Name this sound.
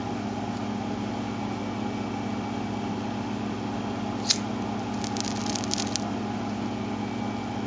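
burning glue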